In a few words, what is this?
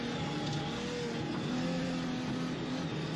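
car engine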